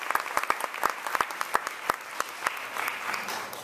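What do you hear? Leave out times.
Audience applause: many people clapping densely.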